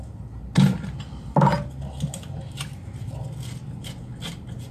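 Steel open-end wrench clinking and knocking on the nut and flange that hold a flap disc on a drill's grinder head as the nut is worked: two sharp knocks under a second apart about a second in, then lighter clicks of metal on metal.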